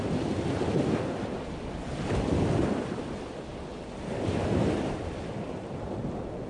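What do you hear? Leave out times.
Loud ocean surf.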